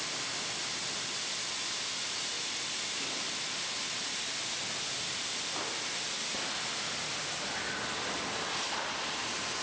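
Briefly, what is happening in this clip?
Large industrial thermoforming machine running.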